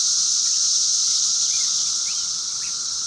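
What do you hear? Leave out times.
A chorus of Brood X 17-year periodical cicadas.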